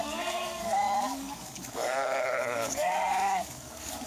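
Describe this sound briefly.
A flock of sheep with many lambs bleating, one call after another and often overlapping, each with a quavering pitch.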